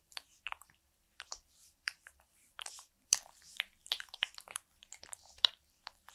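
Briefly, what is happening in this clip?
Close-miked oil massage of a face: a constant irregular patter of tiny wet, sticky clicks and crackles as oiled fingers press and slide over the skin.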